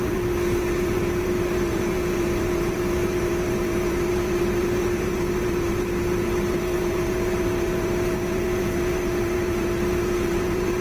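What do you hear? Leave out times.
A crane's engine running steadily under load with a held tone.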